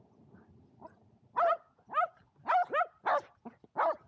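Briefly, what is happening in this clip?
Shetland sheepdogs barking excitedly in play, sharp short barks in quick runs with brief pauses between, demanding the thrown disc.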